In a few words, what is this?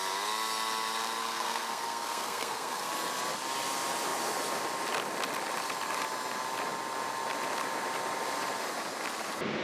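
scooter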